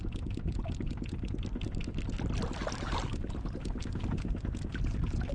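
Boat engine running at a steady idle, with water sloshing; a brief rush of splashing water about two and a half seconds in.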